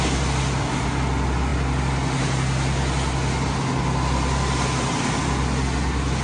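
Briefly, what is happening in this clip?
A tour boat under way at sea: its engine gives a steady low drone, with wind on the microphone and the rush of water along the hull.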